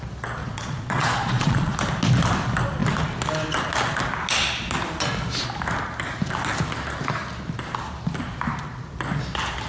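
Table tennis ball being struck and bouncing: irregular sharp clicks off the paddles and the table.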